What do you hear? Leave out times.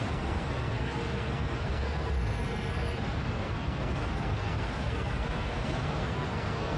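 Jet airliner on final approach: the four Rolls-Royce Trent 900 turbofans of a British Airways Airbus A380 making a steady low rumble, with a faint steady whine through it.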